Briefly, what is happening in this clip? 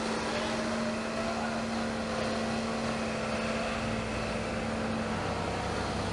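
Engine of a police water cannon truck running close by.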